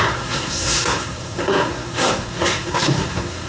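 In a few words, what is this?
tapping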